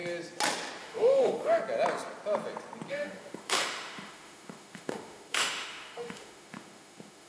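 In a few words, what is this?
badminton racket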